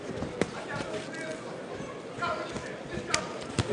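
A few sharp, isolated thuds from the kickboxing bout in the ring, about three of them, under faint shouting voices from around the ring.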